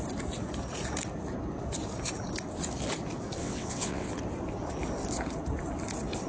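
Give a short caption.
A cat licking and eating a paste treat from a squeeze tube: irregular small clicks and smacks of its tongue and mouth.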